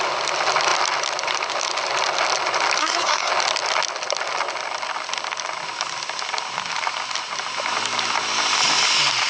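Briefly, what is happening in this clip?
Wind and rain rushing and crackling over the microphone on a moving motorcycle, with the Kawasaki ZX-6R's inline-four engine faintly underneath.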